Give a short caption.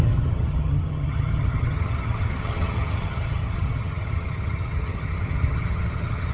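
DAF CF75.310's 310 bhp turbo diesel engine idling with a steady low hum.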